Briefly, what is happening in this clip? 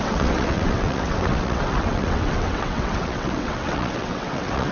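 Thunderstorm: steady rain with rolling thunder.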